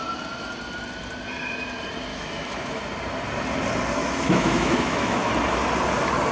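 Electric trams running on snowy street track: a whine rising in pitch as a tram's drive pulls away at the start, then a sharp knock about four and a half seconds in and a rumble of wheels on rail that swells as a tram passes close.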